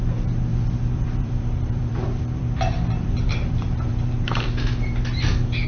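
Steady low hum of room ventilation and equipment, with a scatter of short rustles and taps as papers are leafed through and handled on a desk, mostly in the second half.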